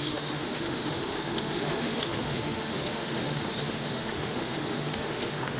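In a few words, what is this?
frying oil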